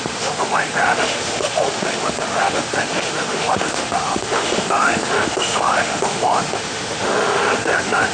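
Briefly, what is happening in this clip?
Hushed, whispered conversation between men, speech too low for the words to be made out.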